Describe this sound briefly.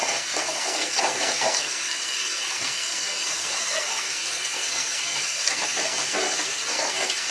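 Electric hand mixer running steadily, its twin beaters whisking eggs and sugar in a metal bowl, with an irregular rattle throughout. This is the beating stage that goes on until the mixture turns pale.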